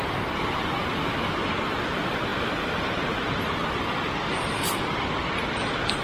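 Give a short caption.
A steady rushing noise.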